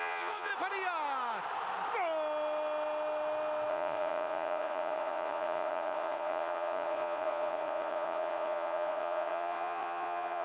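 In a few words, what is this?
commentator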